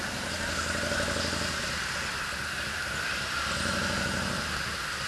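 1973 Suzuki TC125's small two-stroke single-cylinder engine running at low speed as the bike rolls along. The engine note eases off about one and a half seconds in and picks up again about three and a half seconds in.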